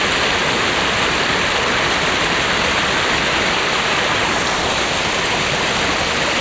vancouver, grouse mountain, vivid fast stream